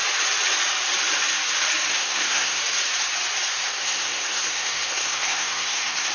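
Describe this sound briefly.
Model electric trains running on the layout track: the steady, high-pitched whirring hiss of their motors and wheels rolling over the rails.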